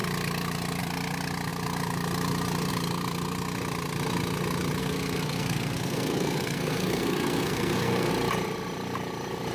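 Two small engines running under load on a hill climb: the Honda Big Red ATV's engine close by and a go-kart's small single-cylinder engine held at full throttle ahead, its pitch rising partway through. The go-kart's engine is revving against a slipping centrifugal clutch, which the rider calls a wet clutch.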